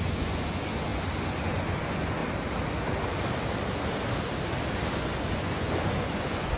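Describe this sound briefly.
Nevada Fall's whitewater pouring over the granite lip: a steady, loud rush of falling water.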